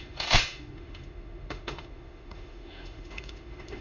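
C15A spring airsoft pistol's magazine being pushed into the grip, seating with one loud sharp snap about half a second in, followed by several light clicks of the pistol being handled.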